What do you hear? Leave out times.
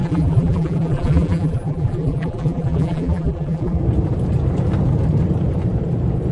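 Vehicle driving on a rough dirt road, heard from inside the cabin: a steady low rumble of engine and tyres on gravel, with a couple of small knocks from bumps.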